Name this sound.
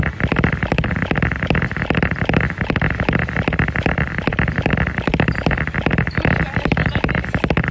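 treadmill footsteps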